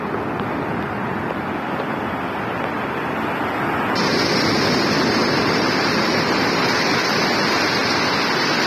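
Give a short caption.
Sea surf washing onto a sandy beach.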